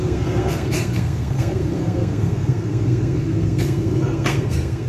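Steady low engine rumble, like motorbikes and traffic on a busy street, with a few short hisses at about a second in and again near the end.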